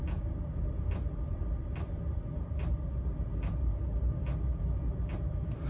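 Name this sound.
ticking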